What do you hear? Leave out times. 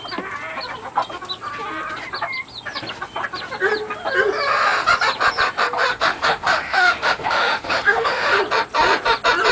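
Several hens clucking and squawking.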